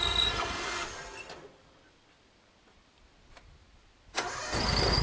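Portable band sawmill's engine running steadily, then dying away about one and a half seconds in. After a quiet gap it comes in again abruptly at full level, running steadily with a high whine over it.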